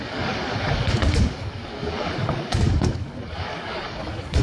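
Aerial firework shells bursting: sharp cracks with deep booms, in three clusters about a second and a half apart, over a continuous noisy background from the display.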